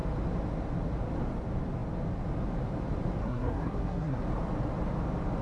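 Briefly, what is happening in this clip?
Interior noise of a VW Golf R Mk8 still accelerating at around 260 km/h: a steady rush of wind and tyre noise with the engine's 2.0-litre turbocharged four-cylinder droning under load.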